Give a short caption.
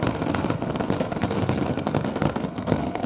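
Fireworks display: a dense, continuous barrage of aerial shell bursts and crackle with heavy rumble.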